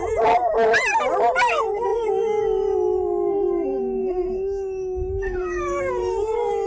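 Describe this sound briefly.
Dogs howling inside a car: long drawn-out howls that slide slowly down in pitch.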